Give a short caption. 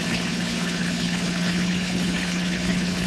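A farm vehicle's engine running steadily with a low, even hum.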